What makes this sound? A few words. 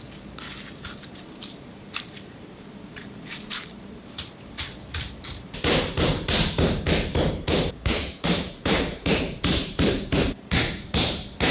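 meat pounder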